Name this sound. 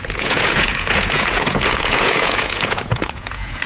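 plastic bag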